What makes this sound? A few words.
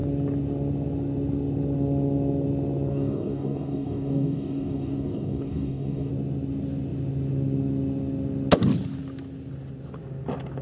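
rifle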